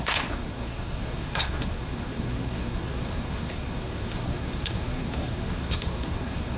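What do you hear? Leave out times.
Several sharp metallic clinks at irregular intervals.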